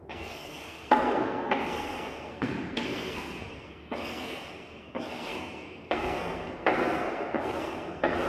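Chalk drawing long straight lines on a chalkboard: about a dozen strokes one after another, each starting with a sharp tap and scraping away as it trails off.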